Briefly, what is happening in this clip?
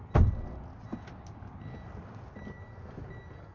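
Knocks, thumps and shuffling of a person clambering through a truck cab from the back seat into the driver's seat.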